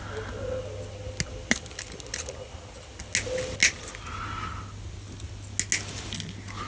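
Flush cutters snipping the ends of thin nichrome coil wires: a series of short sharp clicks, loudest about three seconds in, half a second later, and in a quick cluster near the end.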